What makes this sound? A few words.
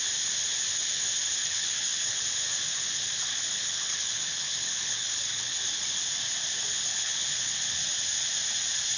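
cicada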